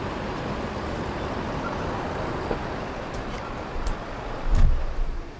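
City road traffic noise from the street below: a steady wash of sound, with a few short knocks and a louder low thump near the end.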